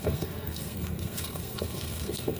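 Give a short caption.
Hands squeezing and mixing sliced onions into a thick gram-flour (besan) batter in a glass bowl: soft wet squishing and small clicks.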